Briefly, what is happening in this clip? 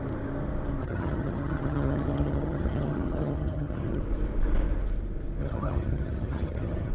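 Mercedes-Benz Citaro facelift city bus, its rear-mounted diesel engine idling at a stop: a steady drone with a hum that wavers slightly in pitch.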